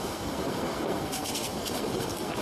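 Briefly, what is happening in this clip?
Fountain pen nib scratching across paper in short strokes as a signature is written.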